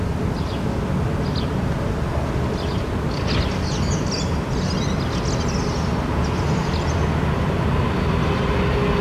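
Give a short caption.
Steady low rumble of distant traffic.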